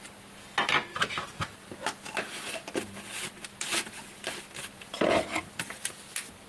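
A run of clicks, knocks and light scrapes as a palette knife and plastic acrylic paint jars are handled on a glass palette and wooden desk. The two loudest knocks come about half a second in and about five seconds in.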